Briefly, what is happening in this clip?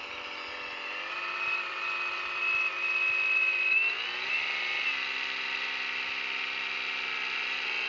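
Small electric motors of a radio-controlled model skid-steer loader whining as it drives and works its bucket in dirt.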